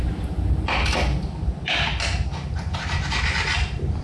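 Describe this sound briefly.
A screwdriver scraping and prying at the metal throttle linkage of a 1979 Johnson 15 hp outboard, in several short scrapes and rubs.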